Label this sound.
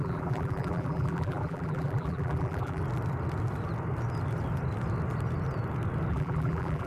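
jet engine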